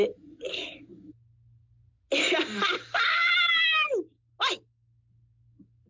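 A woman's loud vocal outburst about two seconds in: a harsh, breathy burst running into a long drawn-out cry that drops in pitch at the end. Before it come a few short sounds from her, and a faint low hum runs underneath.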